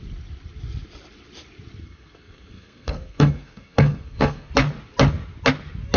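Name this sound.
tool strikes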